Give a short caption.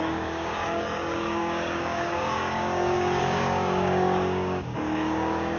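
Chevrolet El Camino's engine held at high revs through a long burnout.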